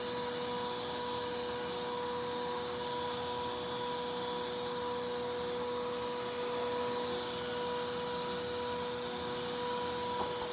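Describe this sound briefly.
Bissell PowerForce Compact upright vacuum cleaner running steadily with a constant whine, its hose end sucking dirt and dust off a rug.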